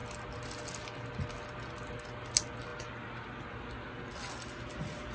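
A few faint, scattered clicks and light taps of small hard objects, the sharpest about two and a half seconds in, over a faint steady hum.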